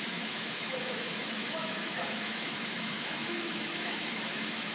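Steam locomotive 60163 Tornado, a Peppercorn A1 Pacific, giving off a steady hiss of steam with no exhaust beat, with faint voices mixed in.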